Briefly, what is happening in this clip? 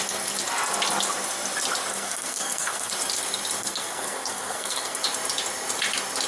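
Thin stream of tap water running steadily over gloved hands and a snake into a sink, faint, with many small splashes and drips.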